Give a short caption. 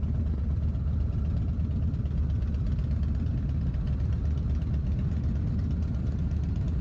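Motorcycle engines idling and running together, a loud, steady low-pitched sound with no clear pauses.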